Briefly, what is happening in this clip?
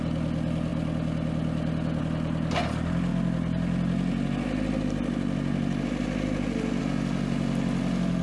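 A Terex 2306 telehandler's Perkins 700 Series four-cylinder diesel engine running, its speed rising and falling several times.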